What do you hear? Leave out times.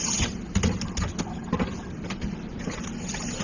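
Kitchen sink: water running from the tap with a high hiss, broken by knocks and clatter of a plastic colander and a bowl being handled.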